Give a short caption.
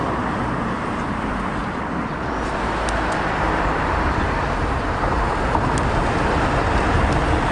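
Steady rushing noise and low rumble of a vehicle in motion, coming in suddenly.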